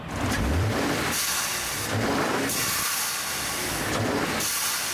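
Turbosmart Smart Port blow-off valve on a 3.5L EcoBoost V6 venting boost with a loud hiss three times as the engine is revved and the throttle released, between the engine's rises in pitch. The middle hiss is the longest.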